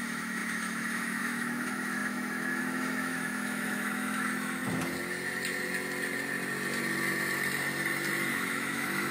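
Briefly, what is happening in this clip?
Engines of an ATV and a snowmobile running under way, heard from the following ATV.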